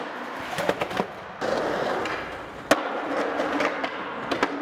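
Skateboard wheels rolling on concrete and asphalt, with sharp cracks of the board striking the ground as tricks are popped and bailed. There are a few quick cracks in the first second or so, the loudest about three seconds in, and two more near the end.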